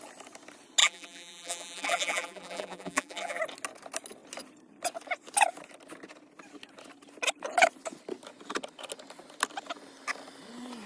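Irregular clicks, knocks and scraping of a flathead screwdriver prying at the plastic shift bushings on a Mazda 3's manual gear-shift linkage, trying to work them off.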